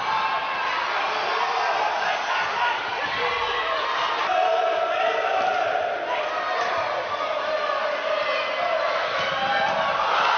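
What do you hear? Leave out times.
Futsal match play in a sports hall: the ball is struck and bounces on the court, with players shouting and spectators' voices echoing around the hall.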